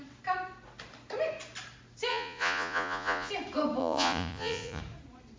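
Short one- and two-word commands called to a dog in a woman's voice, with a quick run of hand taps about two and a half seconds in.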